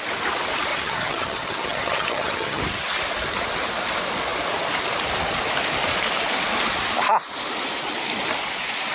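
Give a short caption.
Shallow river rushing over rock ledges and small rapids close at hand, a steady wash of water.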